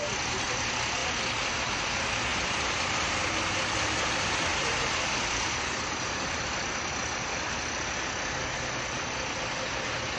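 Lorry engines running, a steady low sound with an even hiss over it and no sharp changes.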